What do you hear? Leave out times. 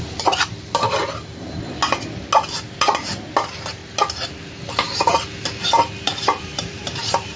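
Snake gourd slices, onion and grated coconut sizzling in oil in a frying pan while a metal spatula stirs and scrapes through them.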